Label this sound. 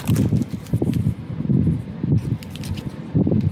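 plastic packaging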